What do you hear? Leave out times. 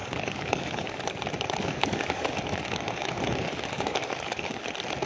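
Rain falling on a clear plastic sheet close to the microphone, a steady hiss full of separate drop ticks, over the wash of small sea waves breaking on a pebble beach.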